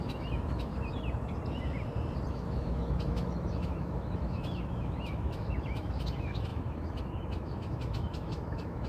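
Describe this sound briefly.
Small birds chirping and twittering in frequent short calls throughout, over a steady low background rumble.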